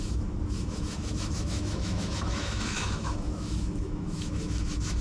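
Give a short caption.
Kitchen knife sawing through a tomato's skin and flesh on a bamboo cutting board: runs of quick rasping strokes, with a few light knocks of the blade on the board.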